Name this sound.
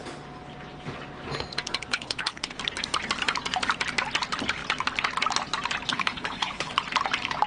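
whisking eggs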